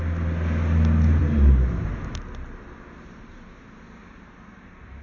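A low mechanical rumble that dies away about two seconds in, leaving a quieter background with a few faint clicks near the end.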